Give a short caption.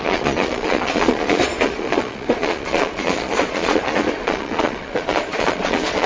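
Class S10 diesel multiple unit passing close alongside.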